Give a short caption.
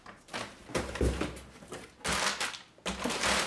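A cardboard box being unpacked by hand: flaps and plastic packing rustling and crinkling in irregular bursts, with a couple of knocks as the contents are handled.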